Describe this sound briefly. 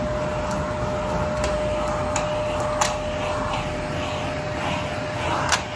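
Canister vacuum cleaner running with a steady whine, with occasional light knocks as its brush nozzle is worked over the wall.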